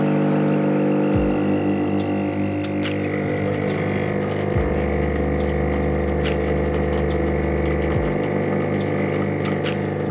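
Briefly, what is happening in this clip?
Espresso machine's pump running with a steady loud hum while coffee pours into two cups.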